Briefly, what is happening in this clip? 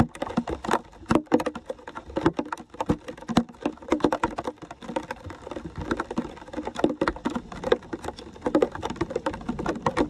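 Rain pattering on flood water over a street, a dense, irregular crackle of drops.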